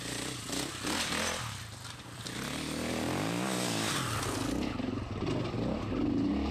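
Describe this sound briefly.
Husqvarna FE 450 enduro motorcycle's single-cylinder four-stroke engine being ridden hard off-road, its pitch rising and falling again and again as the throttle opens and closes through the gears. The tone changes abruptly a few times between takes.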